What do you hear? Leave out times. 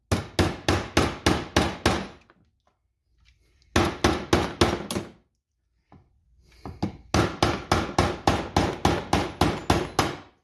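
Hammer striking a brass punch to drive a part out of an AR-15 folding stock adapter held in a bench block.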